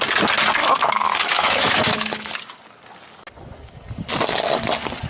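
A car tyre rolling over a plastic toy front loader, the hard plastic cracking and snapping in a dense run of cracks for about two and a half seconds. After a short pause, a second burst of cracking and crunching comes near the end.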